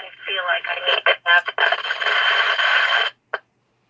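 A pull-string talking Butterbear toy speaks in a thin, tinny recorded voice through its small voice box. The voice gives way to a steady scratchy hiss, and a single click sounds near the end.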